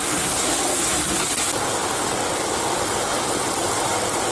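White wine sizzling and simmering as it reduces in a frying pan of fried pork and vegetables: a steady hiss. It is stirred with a wooden spoon at first, and the hiss drops a little after about a second and a half.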